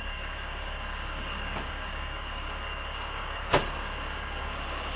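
A steady hum with faint constant tones, broken once by a short sharp knock about three and a half seconds in.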